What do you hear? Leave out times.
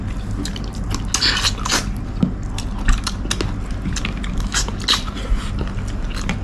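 Close-up eating sounds: biting and chewing fried crab with egg, with irregular crunches and clicks, over a steady low hum.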